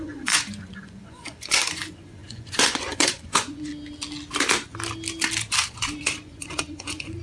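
Plastic magnetic building tiles clicking and clacking against each other as a child handles and snaps them together: about a dozen sharp, irregular clicks.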